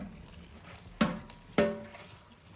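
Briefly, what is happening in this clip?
Kitchen tap running into a stainless-steel sink while a metal range-hood grease filter is rinsed, with a few sharp clanks of the filter against the sink.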